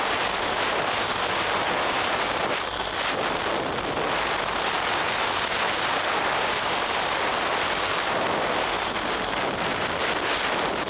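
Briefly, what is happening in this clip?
Loud wind rushing over the microphone of a camera carried on a paraglider in flight, gusting up and down.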